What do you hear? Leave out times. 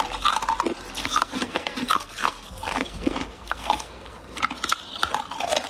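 A person biting and chewing ice close to the microphone.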